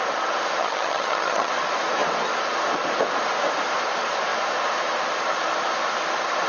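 Steady running noise inside the cabin of a KiHa 261 series diesel limited express train rolling along, with a few faint clicks from the wheels over rail joints.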